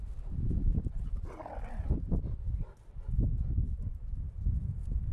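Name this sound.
dog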